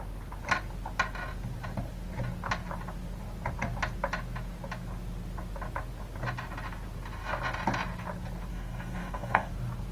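Irregular light clicks, taps and brief scraping of a hex driver and small parts being fitted on a Traxxas Revo 3.3 nitro RC truck chassis, with one sharper click near the end, over a low steady electrical hum.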